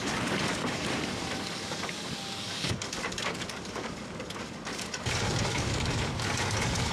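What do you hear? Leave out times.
Rain pattering on a vehicle.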